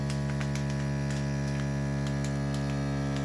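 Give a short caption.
Countertop vacuum sealer's pump running steadily, drawing the air out of a plastic bag packed around a filament spool.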